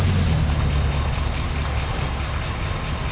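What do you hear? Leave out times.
Pickup truck engine running at idle: a low steady rumble under an even hiss of outdoor noise.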